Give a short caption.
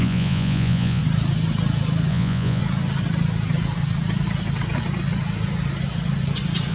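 Steady high-pitched drone of an insect chorus.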